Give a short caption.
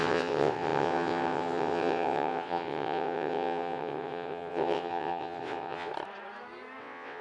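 Renault Clio rally car's engine revving hard as the car accelerates away, its pitch wavering through gear changes.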